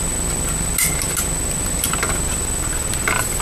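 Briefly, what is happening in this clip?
Sharp plastic clicks and knocks, about a dozen scattered through, from hands seating an Intel stock CPU cooler's push-pin locks and handling its fan wire on a motherboard.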